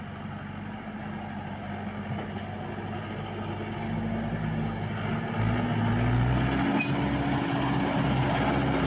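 Mahindra tractor's diesel engine working under load as it pulls a loaded trailer free of soft ground, getting louder as it comes closer. The engine note rises about five and a half seconds in, with a brief sharp click soon after.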